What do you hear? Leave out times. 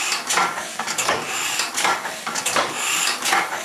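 Homemade twin-cylinder compressed-air engine running slowly, around 45 RPM: its cams, push rods and valves click and clank in a steady rhythm, with regular hissy puffs of air at the valves.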